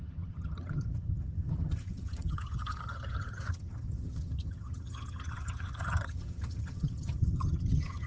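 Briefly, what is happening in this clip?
Water being poured and sloshed, with dripping and a low rumble underneath.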